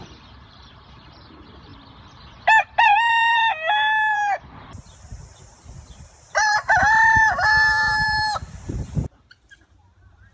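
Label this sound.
rooster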